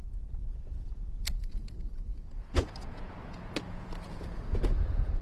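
Wind buffeting the microphone as a low, uneven rumble that grows louder about halfway through, with several sharp clicks and knocks from handling gear.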